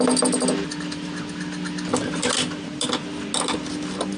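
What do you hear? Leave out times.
Steel bolts and painted steel bracket parts clinking and knocking together as they are handled and fitted.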